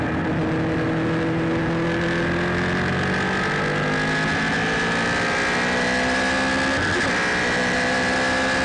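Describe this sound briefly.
Suzuki Hayabusa inline-four motorcycle engine in a race car at full throttle on track, its note climbing and falling with each gear change, braking and corner exit, with wind rush over the open car.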